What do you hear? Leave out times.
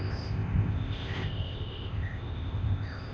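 Outdoor street ambience: steady rumble of road traffic, with a few short bird chirps over it.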